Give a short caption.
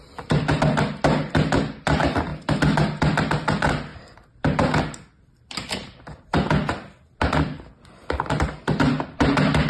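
Kinetic sand being crushed by hand and scraped with a knife against a plastic mould.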